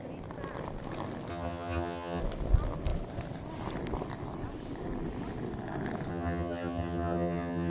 auf einem Parkweg des Campus' der Donau-Universität Krems, vor der ersten Vorlesung.